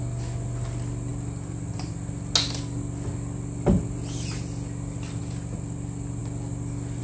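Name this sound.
fabric handling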